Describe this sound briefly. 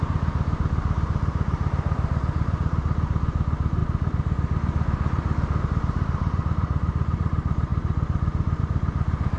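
Kawasaki Vulcan 900 Custom's 903 cc V-twin idling steadily with the bike at a standstill.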